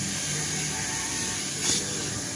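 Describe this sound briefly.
Car wash machinery running: a steady hiss over a low hum.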